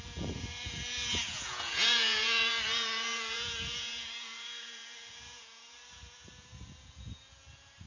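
Nitro engine of a 1/10 Tamiya Raikiri RC car screaming past at speed. Its pitch drops sharply as it passes about one and a half seconds in, then holds a steady note that fades as the car runs off into the distance.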